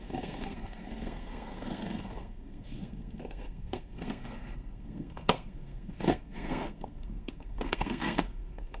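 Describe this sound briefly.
Craft knife slitting clear packing tape along a cardboard box's seam: scraping and tearing of tape and cardboard.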